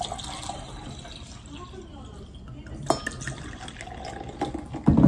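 Bottled beer poured into a glass tumbler: a faint trickle and fizz of liquid filling the glass, with a short click about three seconds in and a louder, low sound near the end.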